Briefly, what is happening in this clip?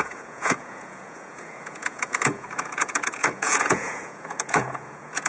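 Hand handling a car's plastic dashboard and centre air vent.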